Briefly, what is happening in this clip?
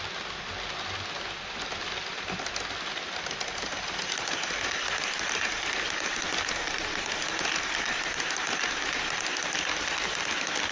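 HO scale model trains running on Kato Unitrack across a steel truss bridge: a steady rolling hiss with a rapid run of fine wheel clicks over the rail joints.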